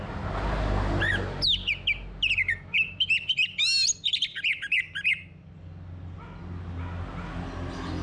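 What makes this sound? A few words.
thrush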